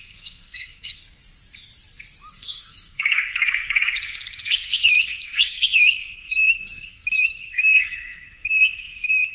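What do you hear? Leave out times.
Songbirds singing together.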